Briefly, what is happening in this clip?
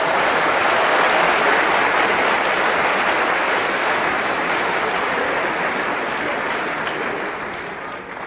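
Audience applauding in a large hall.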